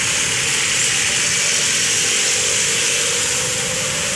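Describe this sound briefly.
CC203 diesel locomotive running nearby while shunting: a steady rumble of engine and rail noise.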